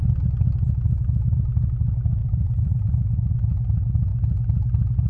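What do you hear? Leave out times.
Harley-Davidson Softail's 124 cubic inch S&S Evo V-twin engine running at low speed, a steady deep note.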